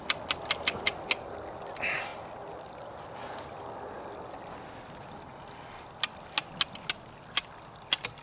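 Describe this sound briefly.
Hand-cranked winch clicking its ratchet pawl in quick runs as the crank is turned, hauling in wire rope under the load of the long penstock pipe.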